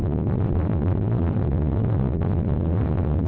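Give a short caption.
Loud, steady wind roar on the microphone of a bike-mounted camera as a mountain bike rolls along a dirt road, with a few short clicks and rattles from bumps.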